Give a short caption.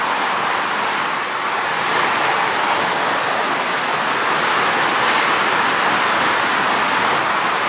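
Boeing 737-800's CFM56 jet engines making a steady rushing roar as the airliner lands and rolls out, swelling and easing gently a few times.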